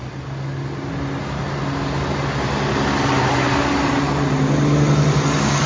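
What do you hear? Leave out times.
Class 170 Turbostar diesel multiple unit running slowly over a level crossing. Its underfloor diesel engines give a steady hum, mixed with the rolling of wheels on rail.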